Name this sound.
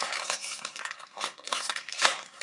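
snack bag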